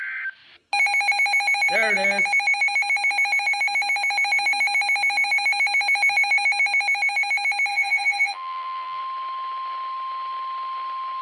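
Midland NOAA weather radio sounding a severe thunderstorm warning. It opens with the tail of a short data screech, the SAME alert header. Then comes the radio's own loud, rapidly pulsing alert alarm for about seven seconds, and then the broadcast's steady 1050 Hz warning tone over hiss for about three seconds, cutting off just before the announcer's voice begins.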